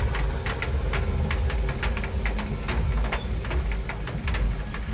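Vehicle engine running with a steady low rumble, heard from inside the vehicle, under many irregular ticks of heavy rain striking the glass and body.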